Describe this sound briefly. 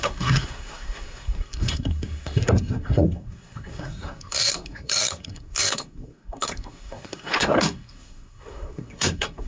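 Tackle being handled on a small fishing boat.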